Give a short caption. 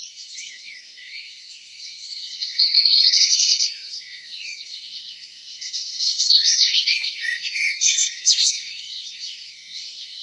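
Dawn chorus of several songbirds singing at once: a dense weave of high chirps, trills and whistled phrases.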